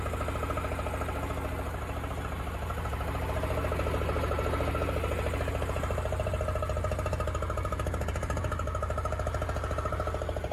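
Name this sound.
outboard motor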